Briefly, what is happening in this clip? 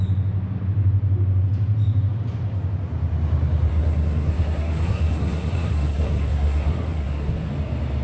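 Seoul Line 1 electric commuter train on the platform tracks.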